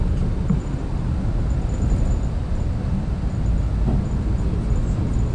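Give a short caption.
Coach engine and road noise inside a moving bus cabin: a steady low rumble with an engine hum, broken by a few brief clicks and rattles.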